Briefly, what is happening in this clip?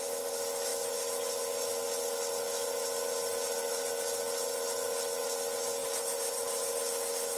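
Vintage Karger metal lathe running at speed while an insert tool takes a facing cut on an oiled backing plate.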